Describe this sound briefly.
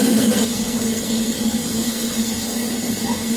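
Steam railway station sound, with narrow-gauge steam locomotives standing and moving slowly at the platform: a steady low hum throughout.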